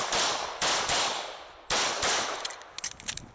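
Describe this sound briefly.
Rapid handgun fire heard from the shooter's own position.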